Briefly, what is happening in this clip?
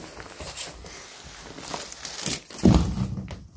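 Irregular rustling, scuffing and light thumps as a cat chases and pounces on a cloth tape measure dragged across a laminate floor, coming in short spurts with brief pauses.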